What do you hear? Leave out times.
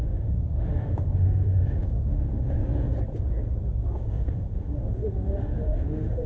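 Low, continuous rumble of wind and body movement on a body-worn action camera's microphone as the wearer moves on foot, with faint, indistinct voices in the background.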